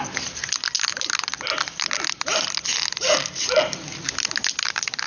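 A dog barking a few short times, over a run of rapid sharp clicks and rattles.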